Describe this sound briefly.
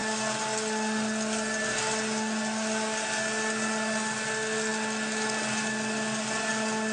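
Amano walk-behind automatic floor scrubber running, a steady motor hum with a whirring hiss as it scrubs and vacuums up the floor through its rear squeegee.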